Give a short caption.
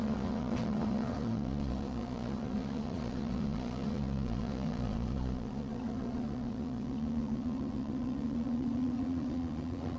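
Front-loading washing machine spinning its drum early in the spin cycle: a steady motor hum and whine over a low rumble.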